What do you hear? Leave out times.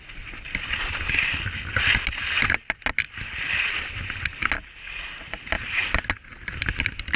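Skis scraping and carving over packed snow: a continuous hiss that swells and fades with the turns, dotted with sharp clicks and knocks, over a low rumble of wind on the microphone.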